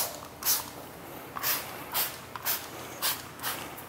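Trigger spray bottle of Gyeon Wet Coat misting a car's wet paint: a series of about seven short, faint hissing sprays, roughly one every half second.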